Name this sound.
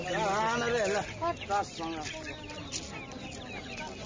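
chicken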